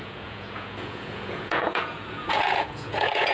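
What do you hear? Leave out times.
Kitchen clatter: several bursts of clinking and knocking of glass on a tiled counter, the longest a rattle of ice cubes in a drinking glass as it is set down.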